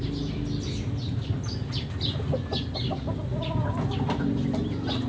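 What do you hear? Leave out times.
Chickens clucking.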